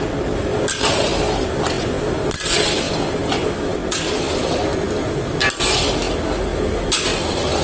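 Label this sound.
spatula scraping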